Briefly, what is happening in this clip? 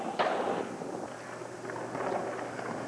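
Skateboard wheels rolling on concrete, with sharp cracks from tail pops and board landings.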